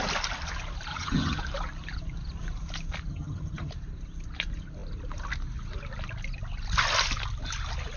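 Muddy water sloshing and trickling as hands grope through shallow pond water, with scattered small splashes and a louder splash about six and a half seconds in.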